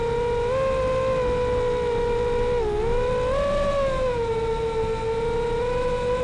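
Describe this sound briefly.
Xing brushless motors and propellers of a Martian 220 FPV quadcopter whining steadily in flight.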